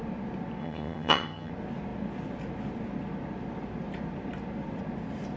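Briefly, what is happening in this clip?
Close-up eating sounds: wet chewing and mouth noises.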